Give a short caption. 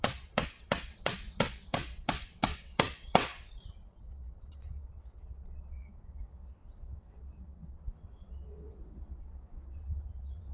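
A hand tool striking wood: a few scattered knocks.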